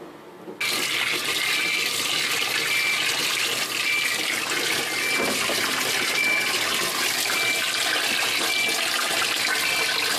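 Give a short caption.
A Waveforce 14 kg top-loading washing machine filling.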